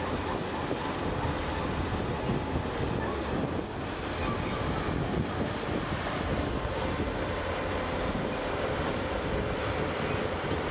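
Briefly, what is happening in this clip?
Shantui crawler bulldozer working, its diesel engine running steadily under load while its steel tracks move.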